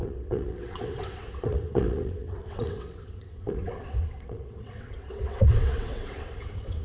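Kayak paddle strokes and water dripping and splashing inside a corrugated metal culvert pipe, with repeated small knocks. A single loud, sharp thump comes about two-thirds of the way through.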